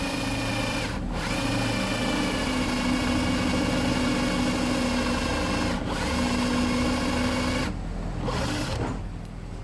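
Electric drill running, boring screw holes in the wood. Its whine dips briefly twice, about a second in and again about five and a half seconds in, then stops about seven and a half seconds in. A short final burst follows about a second later.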